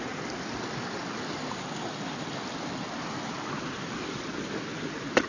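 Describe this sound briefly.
Steady rushing of a small woodland stream flowing.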